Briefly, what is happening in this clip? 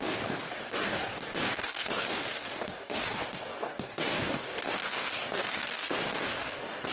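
OC7850 "Bakhchisarai" 80-shot, 1-inch firework cake firing in rapid sequence.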